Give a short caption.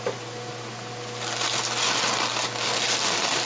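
Rustling and crinkling of a cloth stock bag as gloved hands pack chicken bones into it.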